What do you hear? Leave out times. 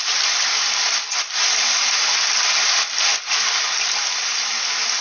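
Hailstorm: hailstones and rain pelting down, extremely loud, with many sharp individual hits.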